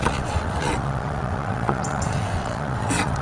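Chef's knife cutting lime slices on an end-grain wooden cutting board: the blade rubbing through the fruit, with a few short knocks as it meets the wood. The cook calls the knife lousy and in need of sharpening.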